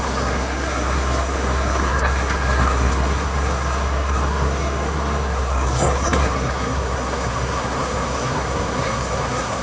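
Diesel engine of a small crawler bulldozer running steadily as it pushes gravel, a low drone with a brief louder burst about five and a half seconds in.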